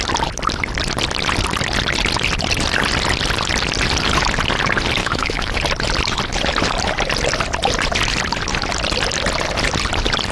Balanced contact mic immersed in the outflow of Lake Pupuke, among the lava fields